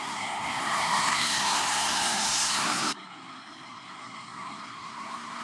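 Turbine engine of a radio-controlled F-16 model jet flying past: a loud rushing whine whose pitch sweeps as it goes by, cutting off abruptly about two and a half seconds in to a quieter, steady jet whine.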